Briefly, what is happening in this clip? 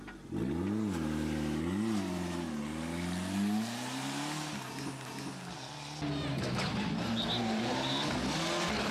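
Ford Sierra Cosworth Group A rally car's turbocharged Cosworth YB four-cylinder revved hard again and again, its pitch sweeping up and down.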